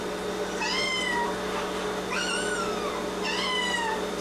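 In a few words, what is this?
cat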